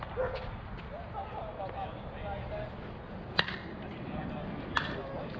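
Sharp crack of a bat striking a softball about three and a half seconds in, then a second, weaker sharp knock about a second and a half later, over distant players' voices.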